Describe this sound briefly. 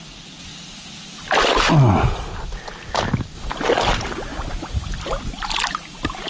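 Water splashing and sloshing as a large catfish thrashes in shallow pond water.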